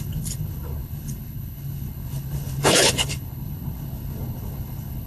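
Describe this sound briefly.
Scissors snipping cardboard and the light rustle and clatter of plastic nursery pots and cardboard labels being handled.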